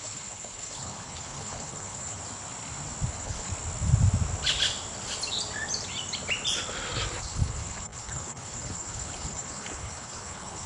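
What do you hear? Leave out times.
Woodland ambience: a steady high-pitched insect drone throughout.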